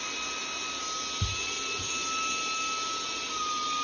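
Cordless stick vacuum cleaner switched on, its motor starting up and running with a steady high whine over a rushing airflow hiss; the whine drops slightly in pitch near the end. A single thump about one and a half seconds in.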